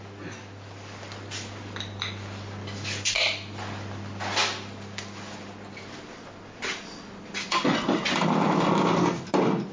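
Handling and movement noises in a small room: scattered clicks and knocks, a sharp clatter about three and a half seconds in, and a louder scraping rustle lasting about two seconds near the end. A low steady hum runs underneath.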